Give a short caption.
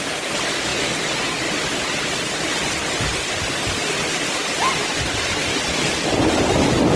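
Rain falling steadily in a storm, an even hiss.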